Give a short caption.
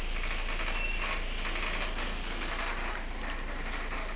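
Mercedes-Benz O 405 N city bus's rear engine idling at a standstill, a steady low drone.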